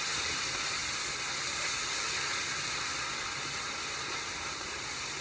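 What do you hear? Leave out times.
Oxy-fuel cutting torch burning a hole through a steel forklift fork.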